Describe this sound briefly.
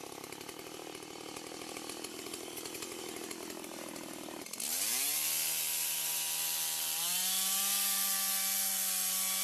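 Stihl two-stroke chainsaw cutting lengthwise down the side of a maple log.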